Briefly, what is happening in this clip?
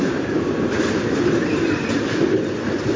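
Electric bumper cars running across the ride's metal floor: a steady rumbling hum of motors and rolling wheels, with scattered short clicks.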